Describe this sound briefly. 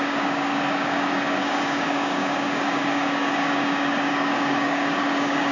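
Utility boom truck's diesel engine running as its hydraulic boom lifts a pad-mount transformer.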